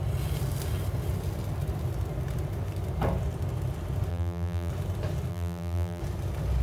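Tortilla wraps heating in a non-stick frying pan on a gas stove: a steady low rumble under faint sizzling, with a brief scrape near the middle as the rolls are shifted in the pan.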